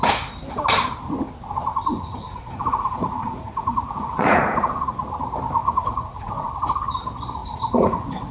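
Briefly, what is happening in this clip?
Sharp cracks and thuds at irregular intervals from an honor guard's ceremonial drill: rifles and boot heels striking.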